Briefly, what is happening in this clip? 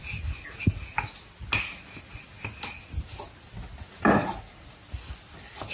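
Wooden rolling pin rolling out a stuffed paratha on a floured countertop: short rubbing strokes and irregular knocks of the pin against the counter.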